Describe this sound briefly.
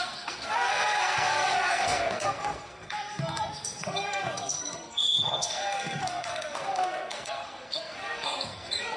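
Indoor basketball game: a ball dribbling with repeated thumps on the hardwood court, under spectators and players shouting and cheering.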